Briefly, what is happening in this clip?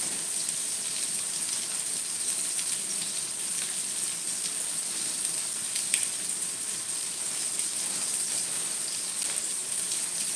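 Chicken pieces pan-frying in oil in a stainless steel wok with garlic, spring onion and chili, being browned: a steady sizzle with a few sharp pops.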